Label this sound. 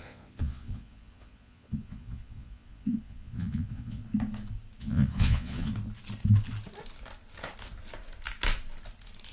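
plastic wrap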